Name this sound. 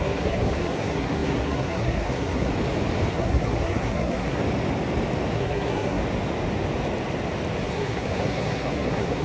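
ocean waves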